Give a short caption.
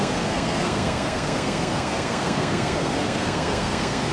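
Waterfall whitewater pouring through a narrow rock channel: a loud, steady rush of water that never changes.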